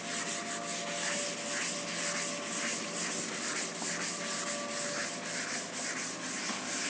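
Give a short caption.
Chalkboard being wiped clean with a duster.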